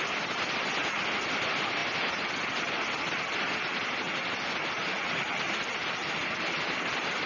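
Large waterfall pouring down close by: a loud, steady rush of falling water and spray that never lets up.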